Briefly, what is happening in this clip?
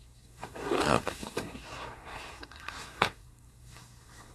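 Pages of a paper book being handled and turned.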